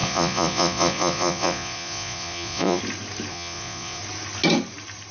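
Plastic spatula knocking and scraping against a non-stick kadhai while stirring sliced potatoes and tomatoes frying in oil. About eight quick strokes come in the first second and a half, then two single knocks, the last the loudest, over a faint sizzle.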